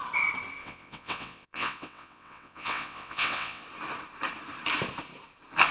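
Ice hockey skates scraping and carving on the ice, with sharp clacks of sticks and puck during a scramble in front of the net: a run of irregular short scraping strokes.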